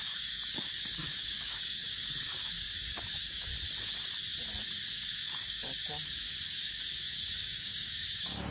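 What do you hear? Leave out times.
Steady, high-pitched outdoor insect chorus.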